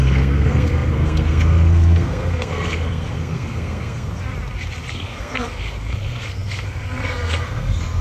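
An insect buzzing near the microphone, over a low rumble that stops about two seconds in.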